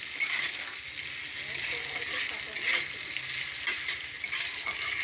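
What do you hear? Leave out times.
Potato chunks frying in hot oil in a metal kadai, sizzling steadily, while a metal spatula stirs them, with frequent clicks and scrapes against the pan.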